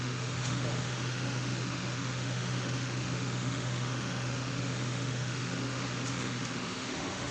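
Steady mechanical hum, like a running fan: a constant low drone under an even hiss.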